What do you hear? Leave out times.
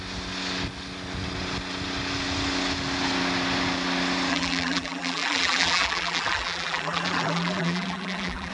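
Diesel engine of a railway ballast regulator running as the machine works along the track.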